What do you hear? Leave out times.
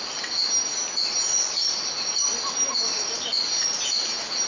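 Rainforest ambience: a steady, high-pitched pulsing chorus with scattered bird chirps over it.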